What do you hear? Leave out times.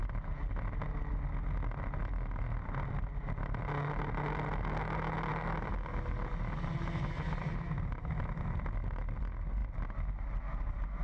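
Pontiac Sunfire stock car's engine running hard at racing speed, heard from inside the car, with a strong low rumble.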